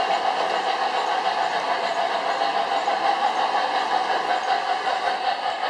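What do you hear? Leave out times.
Model trains running on the layout's track: a steady whirring rumble of wheels and motors that wavers slightly in loudness.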